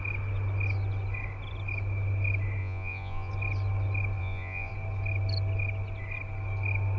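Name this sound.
cricket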